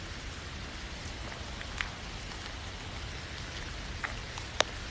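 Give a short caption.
Steady rain falling, an even hiss of drops, with a few sharp, louder single drop hits scattered through it.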